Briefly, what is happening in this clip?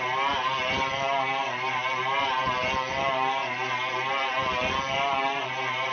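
Motorcycle engines running hard as they circle the inside of a wooden wall-of-death drum.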